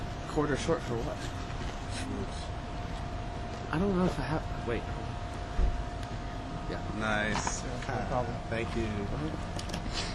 syracuse, street talk, armory square
NY, USA